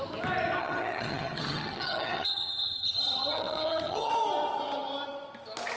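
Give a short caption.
A basketball bouncing on a hardwood gym floor during play, with players' voices calling out throughout and ringing off the walls of the large hall.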